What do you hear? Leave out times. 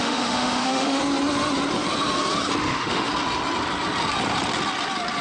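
Sur-Ron X electric dirt bike ridden hard up a steep rocky trail. Its electric motor whines, rising and falling in pitch with throttle and speed, over a steady noise of tyres and chassis rattling on loose rock, with occasional knocks from bumps.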